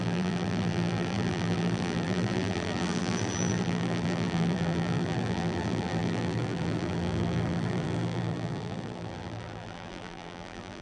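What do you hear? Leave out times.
Two MLW diesel locomotives hauling a freight train.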